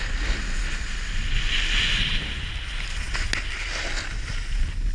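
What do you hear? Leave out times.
Wind rushing over an action camera's microphone, with the hiss and scrape of skis sliding over snow during a downhill run.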